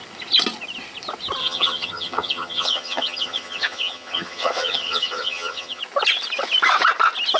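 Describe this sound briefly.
A flock of chickens and young chicks calling at once: many high-pitched cheeps mixed with hens clucking.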